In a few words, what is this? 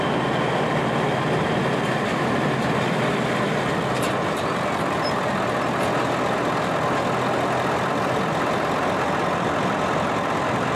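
pickup truck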